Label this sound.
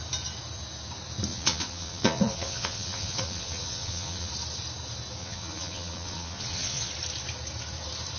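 water tap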